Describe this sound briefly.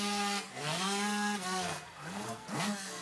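Dirt bike engine revving hard in several long pulls, its pitch rising and falling, as the bike sits bogged in deep mud with the rear wheel spinning.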